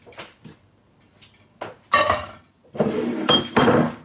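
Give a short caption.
Aluminium frying pan clanking and scraping against the cast-iron pan supports of a gas hob as it is set down and shifted into place.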